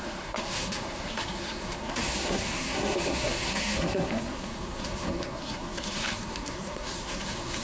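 JR East 719 series electric train: a steady low rumble, with a sharp click about half a second in and a louder hissing swell from about two to four seconds in.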